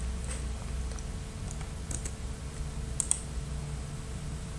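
A handful of separate computer key clicks, one right at the start and a close pair about three seconds in, over a low steady hum.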